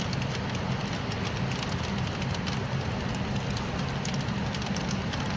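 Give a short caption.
Steady rain with a crackling patter of drops and a low rumble underneath.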